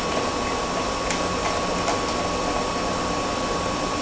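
Beer being poured from a bottle into a glass: a few faint scattered ticks and clinks over a steady low hiss, from a highly carbonated bottle-conditioned stout.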